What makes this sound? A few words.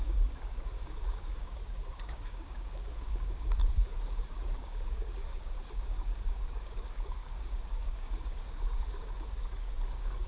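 river water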